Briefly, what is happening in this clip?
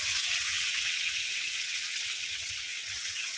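Pieces of rohu fish frying in hot oil in a pan: a steady sizzle, the fish nearly done.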